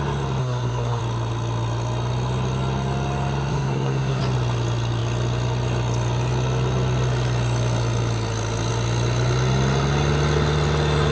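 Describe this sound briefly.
Kubota M6040 SU tractor's diesel engine running under load, its pitch dipping and rising several times, growing louder as it draws near.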